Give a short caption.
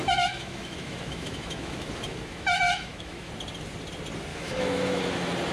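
Bus engine running steadily under way.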